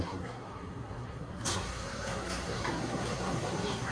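Taipei Metro C301 train car's sliding passenger doors opening about one and a half seconds in, with a sudden rush of noise over the low rumble of the stopped train.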